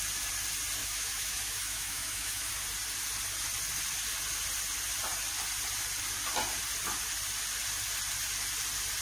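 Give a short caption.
Chicken, shrimp, sausage and carrot pieces sizzling in hot oil in a wok as they are stir-fried with a plastic spatula: a steady hiss, with a few light knocks of the spatula against the pan.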